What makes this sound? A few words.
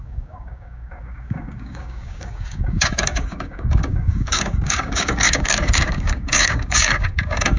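ratchet wrench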